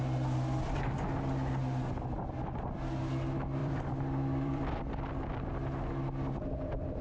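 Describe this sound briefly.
Passenger boat's engine running steadily under way at speed, a constant drone, with wind buffeting the microphone and water rushing past the hull.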